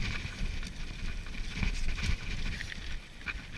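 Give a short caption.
Bulls Copperhead 3 mountain bike rattling and clattering as it rolls downhill over rough gravel and grass, with frequent knocks from bumps in the trail.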